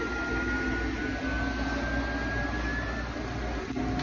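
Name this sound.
3D printer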